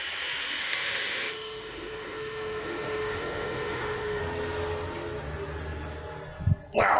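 A hit drawn through a rebuildable dripping atomizer, air hissing through it for about a second and a half, followed by a long, steady exhale of a large vapour cloud. Near the end comes a short, sharp throat sound.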